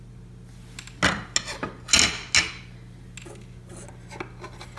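Resin-handled bamboo kitchen utensils clacking against a stone countertop as they are handled: a handful of sharp knocks between one and three seconds in, then a few lighter taps.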